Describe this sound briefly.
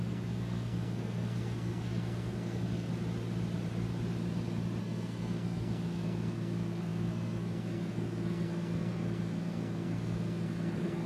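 Single piston engine and propeller of a floatplane, heard from inside the cabin as a loud, steady drone through the landing.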